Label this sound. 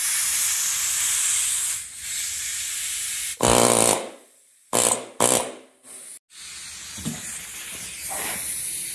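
air chisel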